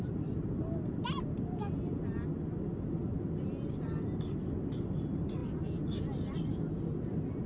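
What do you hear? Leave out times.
Airliner cabin noise in flight, a steady low rush throughout.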